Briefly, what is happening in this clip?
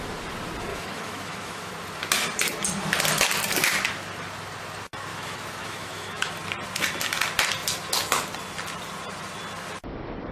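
A car running steadily.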